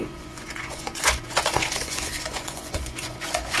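Paper and card rustling: a greeting card and envelope being slid out of a paper pocket and the pages of a spiral-bound card book being turned, in a string of short, quiet rustles.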